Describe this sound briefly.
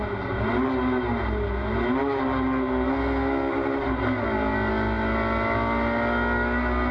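Race car engine heard from inside the cockpit, running hard at a nearly steady pitch over a constant low road rumble.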